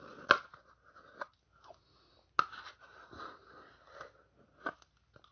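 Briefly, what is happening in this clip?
Someone eating pudding close to the microphone: wet, smacking mouth sounds broken by several sharp clicks.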